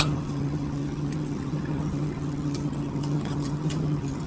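Steady low motor hum, with a few light clicks and taps.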